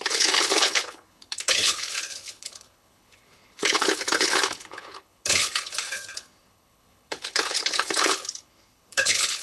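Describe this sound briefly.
Ice cubes and salt poured in repeated scoops into a plastic ice cream maker bucket, layering around the canister: about a dozen bursts of clattering and rattling, played back sped up.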